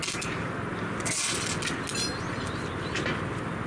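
Ferrocerium fire-starter rod struck with a scraper over a pile of wood shavings, several short rasping scrapes to throw sparks into the tinder; the loudest and longest scrape comes a little under one and a half seconds in.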